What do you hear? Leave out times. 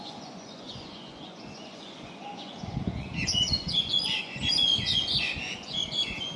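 A flock of small birds chirping and chattering.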